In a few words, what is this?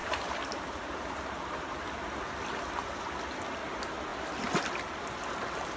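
wading water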